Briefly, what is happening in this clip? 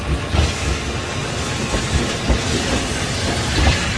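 TRAIN SUITE Shiki-shima (E001 series) cars running past close by along the platform: a steady rushing noise with irregular low thumps from the wheels on the rails.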